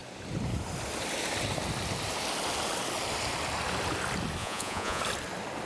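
Stream water rushing and splashing through the sticks and mud of a beaver dam, a dense steady rush that starts about half a second in, with uneven low rumbles of wind on the microphone.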